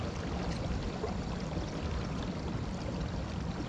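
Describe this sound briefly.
Water rushing and gurgling along the hull of a pedal-drive fishing kayak under way, a steady noise without breaks.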